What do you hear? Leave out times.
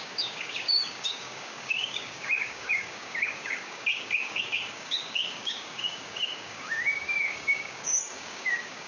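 A caged cucak ijo (greater green leafbird) singing: quick chirps and whistled notes, some sliding up or down, run together in short phrases with brief pauses between them.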